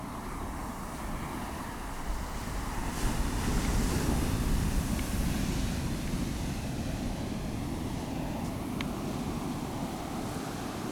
Sound effects > Natural elements and explosions
CapeCoast Ghana Waves1 NK
The immense, powerful sound of strong, crashing waves on Ghana's Cape Coast, where the Gulf Of Guinea - the northernmost part of the tropical Atlantic Ocean - meets the land. Can be used to perhaps reflect a storm at sea, or the sound of the deep ocean. Recorded on a Tascam DR-05X. 16-bit PCM.
Africa, Atlantic, Beach, Current, Field-recording, Ghana, Gulf, Natural, Nature, Ocean, Power, Sea, Storm, Water, Waves, West-Africa, Wind